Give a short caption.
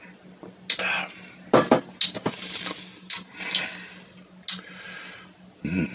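Mouth sounds after a swallow of beer: a string of short lip smacks and breathy exhales.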